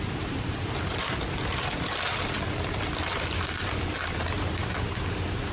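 Tissue paper and gift wrapping rustling and crinkling in a string of short bursts as a cat noses through a gift box, loudest about two seconds in.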